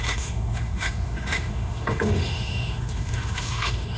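Fillet knife slicing along a crappie's backbone, faint wet scraping and squishing, with a few soft clicks and knocks, the loudest about two seconds in.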